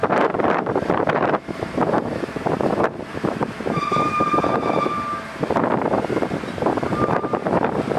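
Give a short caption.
Heavy machinery at a crane lift: a steady low drone with a held whining tone and intermittent metallic squeals and clanks.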